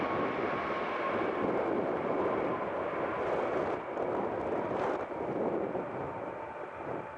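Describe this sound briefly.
Embraer ERJ-170 jet airliner on its landing rollout.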